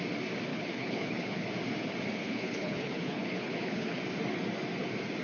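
Automatic car wash's spinning cloth brushes and water spray beating steadily on the car, heard from inside the car as a constant rushing and slapping.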